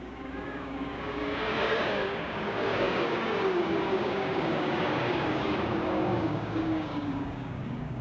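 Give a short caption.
A pack of full-fendered Sportsman dirt-track stock cars racing past.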